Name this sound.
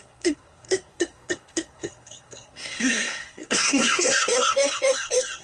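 laughter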